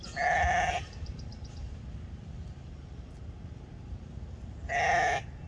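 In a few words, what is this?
sheep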